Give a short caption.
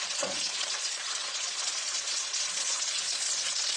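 Bacon strips sizzling in a frying pan, with fine crackling pops of spattering fat.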